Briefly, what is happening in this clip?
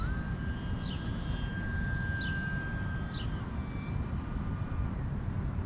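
Micro RC biplane's electric motor and propeller whining in flight.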